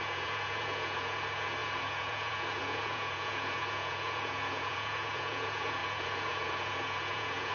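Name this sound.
lathe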